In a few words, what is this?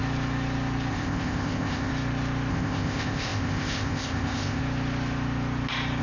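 flame torch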